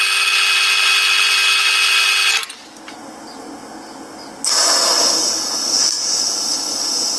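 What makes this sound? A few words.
bandsaw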